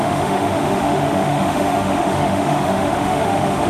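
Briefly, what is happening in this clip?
Steady mechanical drone: a low hum under an even rushing noise, like a running engine or fan.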